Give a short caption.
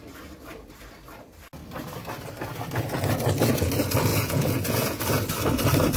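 Hand-milking a cow: rapid, rhythmic jets of milk squirting into a metal pail already frothy with milk.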